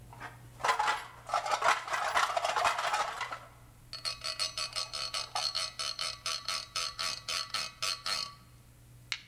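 Homemade found-object percussion instrument played by hand: a dense rattling clatter for about three seconds, then a run of rapid, evenly spaced metallic clicks, about six a second, each with a bright ringing tone, ending in a couple of single clicks.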